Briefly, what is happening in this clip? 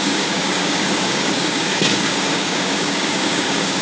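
Steady hum of an idling engine.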